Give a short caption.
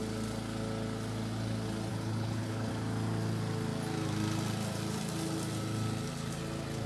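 Lawnmower engine running steadily at an even speed.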